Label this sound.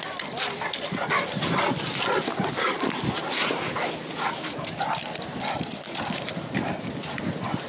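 dog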